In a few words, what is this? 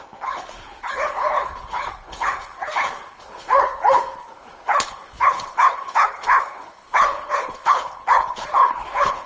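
dog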